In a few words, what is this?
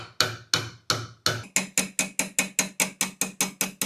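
hammer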